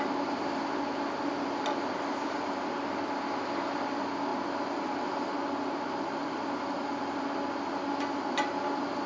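Steady hum of construction machinery on a foundation drilling site, with a few sharp metallic strikes of a hammer on the steel casing's clamp: one about one and a half seconds in and two close together near the end.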